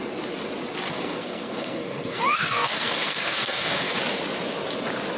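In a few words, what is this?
monkey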